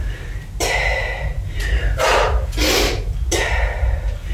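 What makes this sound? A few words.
breathing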